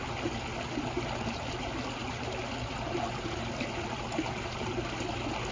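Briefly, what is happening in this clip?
Koi pond water running and trickling steadily, with a few faint brief clicks.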